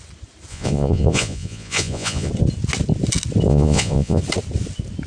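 Thin wooden sticks knocking and scraping together as they are stacked into a trap frame on dirt: about half a dozen sharp clacks over low rustling and scraping.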